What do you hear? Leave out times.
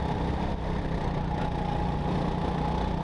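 Go-kart engine running at racing speed, loud and steady, its whine rising and falling in pitch as the kart speeds up and slows through the corners.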